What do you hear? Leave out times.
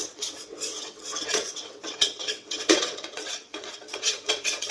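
Spatula scraping and stirring thick, cooked-down milk solids around a non-stick kadhai in quick, continuous rasping strokes. The milk has reduced so far that its fat is separating out as ghee.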